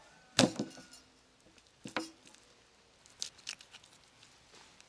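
A whole raw lamb carcass thuds down onto a wooden table about half a second in, followed by a second, lighter knock about two seconds in. A knife then cuts into the raw lamb leg with a few short, sharp clicks.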